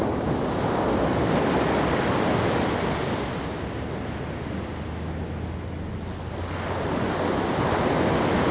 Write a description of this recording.
At the beach, Sound of the waves, Zoom H2n MS+XY + H6 XY